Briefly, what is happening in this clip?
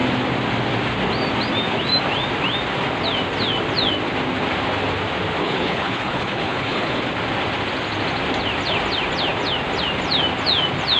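Steady hiss of falling rain, with a canary singing in several short runs of quick, falling whistled notes.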